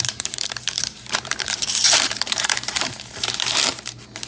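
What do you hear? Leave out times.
Foil trading-card pack wrapper crinkling and tearing as it is pulled open by hand.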